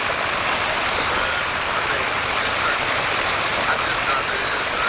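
Outdoor propane turkey fryer running: a steady, loud rush from the gas burner under the pot, mixed with hot oil bubbling and sizzling around a freshly dropped-in turkey.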